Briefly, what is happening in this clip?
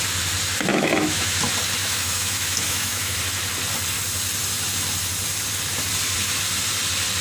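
Carrots, French beans and cabbage sizzling as they are stir-fried in a wok without water, with a spatula stirring and now and then clicking against the pan.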